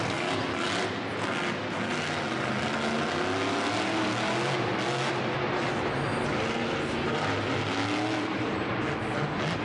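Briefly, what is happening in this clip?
Monster truck engines revving hard and running loud, the pitch rising and falling several times. These are supercharged, methanol-burning big-block V8s.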